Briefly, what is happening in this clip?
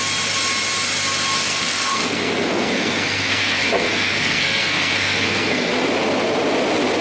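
StrojCAD D9 double-bladed circular sawmill running and sawing a spruce log, over a steady low machine hum.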